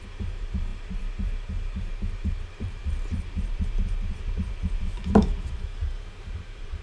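Soft low thuds, about four a second, as a wooden modeling tool presses and smears slip into a clay seam against the tabletop, with one sharper knock a little past halfway.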